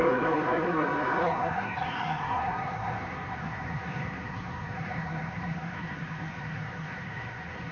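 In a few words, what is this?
train horn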